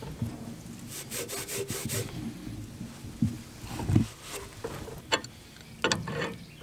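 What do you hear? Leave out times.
Wrenches turning threaded black iron gas-pipe fittings tight, with runs of quick metallic clicks and scraping as the wrench jaws and the taped threads work.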